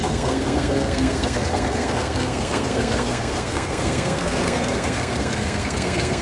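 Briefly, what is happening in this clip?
Decorative indoor water wall: water spilling steadily over a ledge in thin streams and splashing into the basin below, a continuous trickling.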